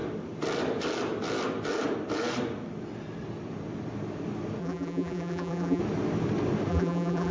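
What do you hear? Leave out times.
Cordless drill-driver working screws out of a pickup truck's sheet-metal cowl: a few short sharp hits.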